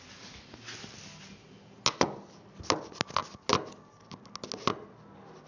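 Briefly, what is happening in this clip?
Handling noise of a phone being moved about.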